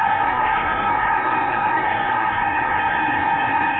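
DJI FPV drone's motors and propellers whining steadily in flight, the pitch dipping slightly about half a second in and rising again near the end as the throttle changes.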